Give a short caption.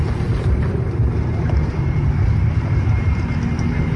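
Vehicle engine running, a steady low rumble.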